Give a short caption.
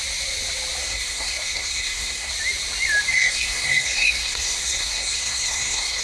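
Forest ambience: a steady high-pitched insect drone, with short chirping calls scattered through it.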